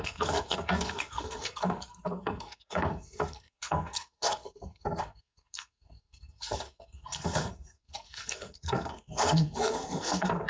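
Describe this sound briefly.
Close-miked eating by hand: chewing and mouth noises, with fingers scraping rice off trays, in short irregular clicks and scrapes.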